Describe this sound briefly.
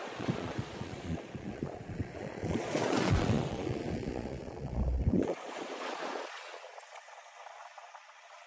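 Small waves breaking and washing up a sand beach.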